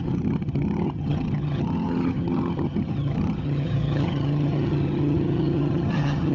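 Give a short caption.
Honda CRF230 trail bike's single-cylinder four-stroke engine running under load on a rough dirt trail, its revs rising and falling as the throttle is worked.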